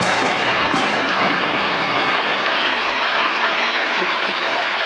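Fireworks display going off continuously, a dense unbroken crackle and rumble of shells, with sharp bangs about a quarter second and about a second in.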